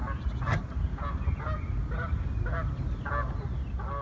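Geese honking, a string of short calls about two a second, over a low wind rumble on the microphone. A single sharp click comes shortly before the first second.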